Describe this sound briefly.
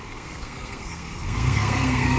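Mitsubishi Montero Sport's engine working under load while crawling off-road over rough, steep ground.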